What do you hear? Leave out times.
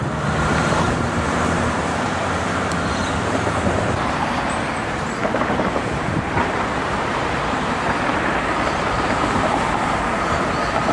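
Melbourne B2-class electric tram approaching and passing.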